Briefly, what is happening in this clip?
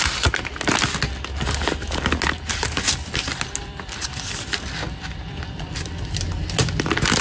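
MRE packaging crinkling and rustling as it is handled: a clear plastic bag and paper and foil ration packets.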